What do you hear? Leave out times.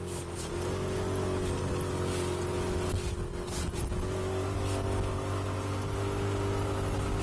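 Side-by-side UTV engine heard from inside the cab while driving a dirt trail.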